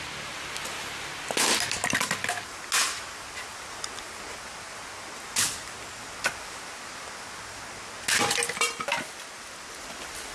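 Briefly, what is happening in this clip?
Irregular knocks and clatters of cooking work with utensils and tools, scattered singly and in short clusters, a few of them with a brief metallic ring.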